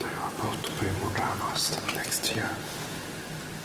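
A person whispering a few words, with sharp hissing 's' sounds, over a faint steady background hiss.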